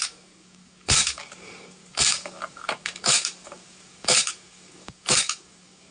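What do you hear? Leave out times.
Armorer Works VX0200 gas blowback airsoft pistol firing on green gas, each shot a sharp crack with the slide cycling.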